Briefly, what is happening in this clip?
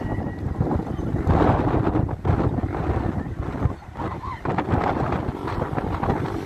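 Seafront street ambience.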